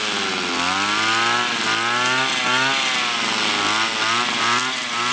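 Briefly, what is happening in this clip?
Engine-powered brush cutter running while cutting grass.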